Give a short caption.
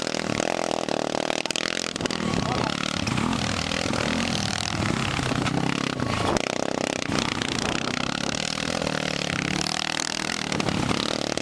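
Formula Student race car's engine revving hard as it is driven around a cone course, its pitch repeatedly climbing under acceleration and dropping off as the driver lifts for the turns.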